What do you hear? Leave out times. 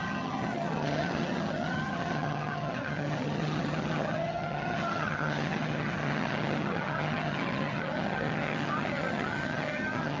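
A field of hobby stock race cars running laps on a dirt oval, several engines overlapping, their pitches rising and falling as the drivers get on and off the throttle through the turns.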